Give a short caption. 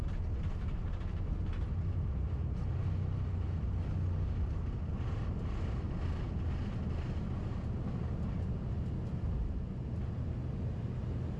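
Cabin noise inside an Embraer ERJ-145 from its two rear-mounted Rolls-Royce AE3007 turbofans: a loud, steady rumble with faint rattles.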